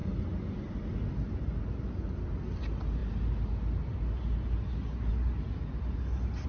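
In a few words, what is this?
kitten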